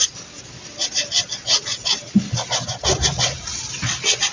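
Paintbrush working fabric paint into cloth: a quick series of faint brushing scrapes, with a short pause near the start.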